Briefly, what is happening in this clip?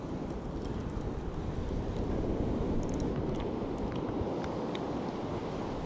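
Waves breaking on a sand beach, with wind buffeting the microphone.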